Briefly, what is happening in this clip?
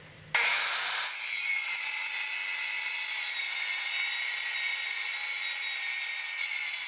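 Milwaukee metal-cutting circular saw ripping lengthwise along a steel pipe clamped in a vise: a steady high whine while the blade cuts, in two long passes.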